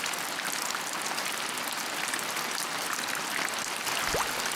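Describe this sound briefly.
Steady rain falling, a dense even hiss sprinkled with the ticks of single drops.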